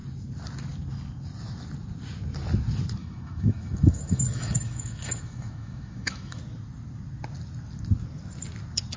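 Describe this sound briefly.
Scattered light ticks and rustles over a low rumble.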